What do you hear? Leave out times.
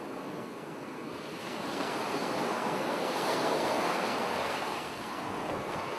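Ocean waves washing in with wind, swelling and fading.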